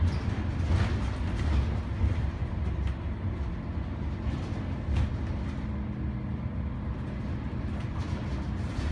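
Scania OmniCity bus's diesel engine running under way, heard from inside the passenger saloon: a steady low rumble with road noise, and a few short knocks and rattles from the bodywork.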